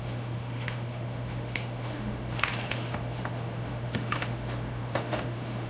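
Snack packaging crinkling and rustling in the hands in short irregular crackles over a steady low hum.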